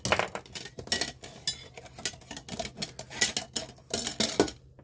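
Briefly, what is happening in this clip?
Kitchen clatter of utensils and glass jars clinking and knocking.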